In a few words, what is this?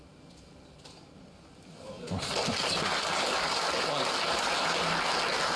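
applause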